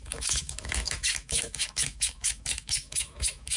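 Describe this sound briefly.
Metal threads of a flashlight-style laser pointer's body being screwed together by hand.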